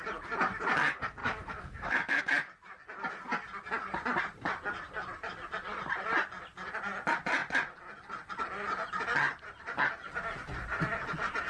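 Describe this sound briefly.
Golden 300 mother duck calling over and over with harsh, honking quacks: her defensive, protective calls at someone close to her newly hatched ducklings. A run of short calls.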